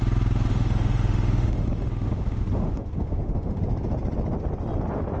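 A motor vehicle's engine running close to the microphone: a steady low hum for about two seconds, then a rougher, noisier sound.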